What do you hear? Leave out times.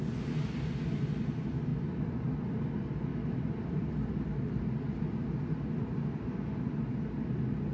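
A car driving along a city road: a steady low rumble of engine and tyre noise.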